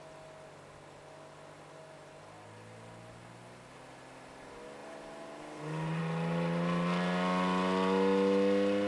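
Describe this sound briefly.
Porsche 718 GT4 RS naturally aspirated 4.0-litre flat-six, breathing through Dundon tuned-length stainless headers and catted wave pipes into the stock muffler, running at low revs on a chassis dyno.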